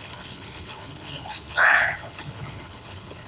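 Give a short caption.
Crows cawing.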